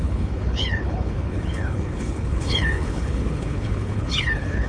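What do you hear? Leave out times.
Kitten trapped in the front end of a car, meowing over and over: about six high cries, each sharply falling in pitch, the fourth one longer and trailing off.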